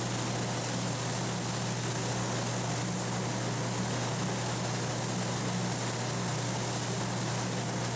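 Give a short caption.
Compressed-air spray gun with a gravity-feed cup spraying etch primer onto bare steel: a steady hiss of air and atomised paint over a constant low drone.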